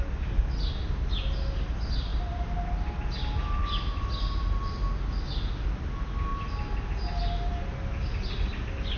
flute excercises, heard on a balcony in a backyard of Bethanien, Berlin.
(iphone 4s, tacam IXJ2, Primo EM172)